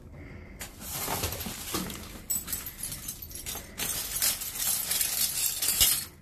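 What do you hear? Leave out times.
Glass jars and broken glassware clinking and crunching in irregular bursts as a pile of dumpster refuse is rummaged through.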